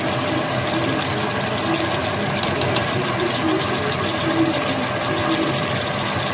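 Steady hiss and hum of a pot of chicken curry cooking over a lit gas stove burner, the spiced masala sizzling in the pot, with a few faint clicks about two and a half seconds in.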